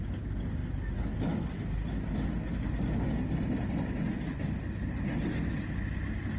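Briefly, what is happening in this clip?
Diesel engines of tractors and a JCB backhoe loader running steadily. The engine note shifts pitch a few times.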